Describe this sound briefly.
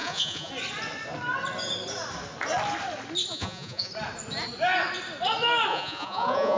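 Basketball game in play: a ball bouncing on the court floor as it is dribbled and passed, amid shouts from players and spectators in a large sports hall.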